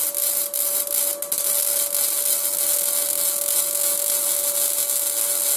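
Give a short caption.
MIG welding arc hissing and crackling steadily, with the steady whine of a cordless drill turning the rotary table.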